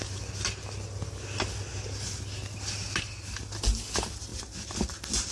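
A series of sharp knocks or strikes at irregular intervals, the loudest about half a second in and past the middle, over a low steady hum.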